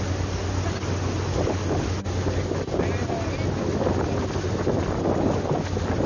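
Tender boat under way: its engine runs with a steady low hum beneath the rush of water along the hull and wind buffeting the microphone. A single sharp click about two seconds in.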